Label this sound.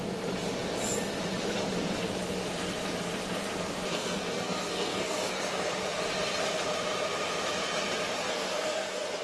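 train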